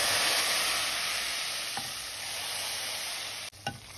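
A hot-oil tempering of fried onions, cumin and whole red chillies, poured from a frying pan into a pot of cooked urad dal and meat, sizzling loudly at once. The sizzle slowly dies down, with a brief break near the end.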